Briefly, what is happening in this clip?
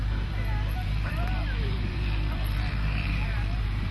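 A steady low rumble with faint, distant voices over it; no near sound stands out.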